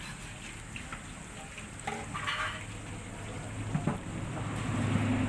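Food sizzling as it fries in oil in a wok, with a few sharp clinks of a cooking utensil and a brief louder hiss about two seconds in. A vehicle's low engine hum grows near the end.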